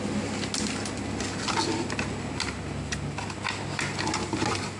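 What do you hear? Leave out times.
Irregular plastic clicks and knocks as cables and plugs are handled and pushed into the ports of an M8S Android TV box on a desk, over a steady low hum.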